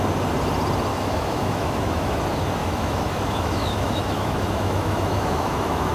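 Steady low outdoor background rumble with a low hum that fades out near the end, and a few faint high bird chirps in the middle.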